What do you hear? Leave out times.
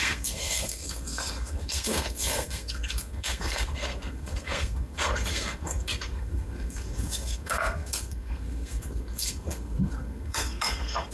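Chopsticks and spoons clinking and tapping against ceramic bowls and plates as people eat: scattered light clicks at irregular intervals.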